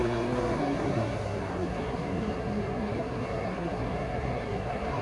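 Class 92 electric locomotive standing with its on-board machinery humming steadily; about a second in, the hum falls in pitch as a machine winds down, leaving a steady rumble.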